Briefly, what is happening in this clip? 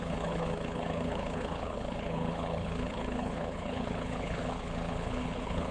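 Helicopter running on a helipad.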